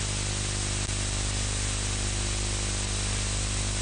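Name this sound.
electrical hum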